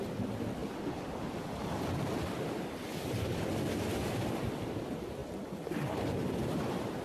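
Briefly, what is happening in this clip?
Ocean surf.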